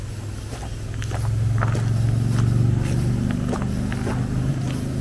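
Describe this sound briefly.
Low engine hum of a passing motor vehicle, swelling up, easing and swelling again before fading, under steady footsteps of a walker on the trail.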